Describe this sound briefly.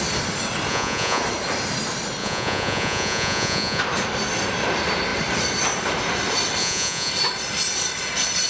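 Container wagons of a freight train rolling past close by: a steady rumble of wheels on rail, with thin, high wheel squeals coming and going and the odd clack over rail joints.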